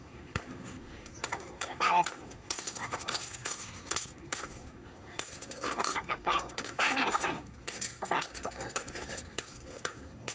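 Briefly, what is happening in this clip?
Hammer blows driving a hot-cut chisel through a red-hot steel chainsaw guide bar on an anvil.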